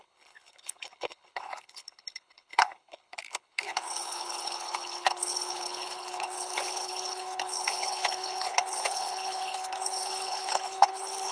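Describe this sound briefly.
Tap water running into a steel bowl of rice in a stainless steel sink as the rice is rinsed; the running tap carries a steady hum.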